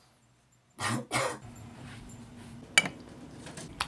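A man coughs twice, hard, about a second in. Then a few sharp clicks and taps, the loudest a little after the coughs and another near the end.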